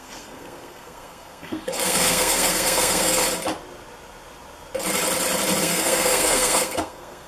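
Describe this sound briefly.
Sewing machine stitching in short runs.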